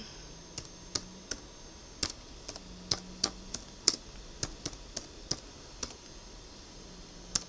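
Typing on a laptop keyboard: about fifteen separate keystrokes with uneven gaps as a search query is entered and submitted.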